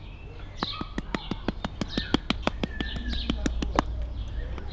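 Small birds chirping, with a fast, even run of sharp clicks at about six a second from about a second in until near the end.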